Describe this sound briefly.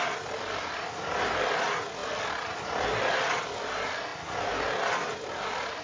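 Fingernails scratching in circles on the lid of a corrugated cardboard pizza box.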